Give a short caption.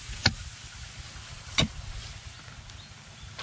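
Dry, cracked rice-field mud being handled and broken by hand: a handful of sharp knocks and cracks as clods are pried up.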